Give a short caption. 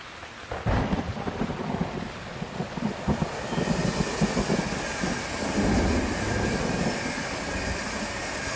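A passenger train passing close by at speed.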